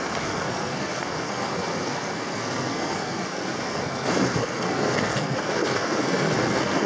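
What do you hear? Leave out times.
A fast river rushing over shallow rapids: a steady, loud rush of white water.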